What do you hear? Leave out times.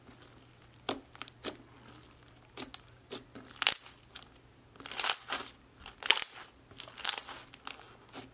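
Floam slime packed with foam beads being squished and pressed by hand: irregular clicky crackling and bubble pops, coming in clusters throughout.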